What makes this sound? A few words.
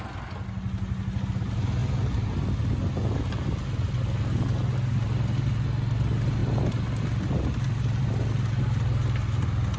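tractor engine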